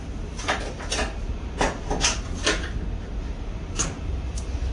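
Sliding enclosure door of a Haas UMC 5-axis CNC machining centre being closed: a series of clunks and knocks over a steady low hum.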